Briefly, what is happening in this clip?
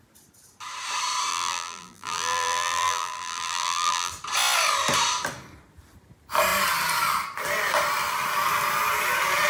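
Electric motors of an LXYRC 1/14 metal hydraulic tracked skid steer loader, its track drive motors and hydraulic pump motor, whining as it drives and works its arms; the pitch rises and falls with the throttle.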